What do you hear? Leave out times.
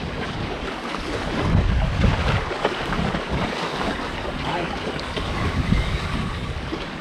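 Wind gusting and buffeting the microphone in uneven low rumbles, over the lap of choppy water against a rocky shoreline.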